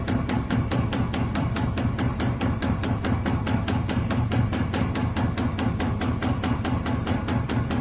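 A machine running with a rapid, even knocking of about six strikes a second over a steady low hum.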